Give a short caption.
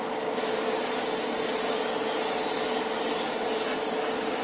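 Airbrush spraying paint onto a model car body in a hobby spray booth: a steady hiss of air over a constant hum, the hiss thinning briefly a few times.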